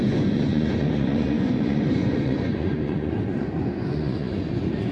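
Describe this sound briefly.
Freight train of centerbeam lumber cars rolling past, with steady wheel-on-rail noise and clickety-clack.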